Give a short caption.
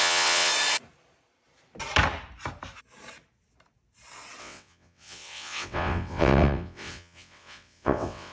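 A run of woodworking shop sounds in quick cuts: loud bursts of a power tool, scattered knocks and clicks, and a long steady stretch of a power tool at work in wood.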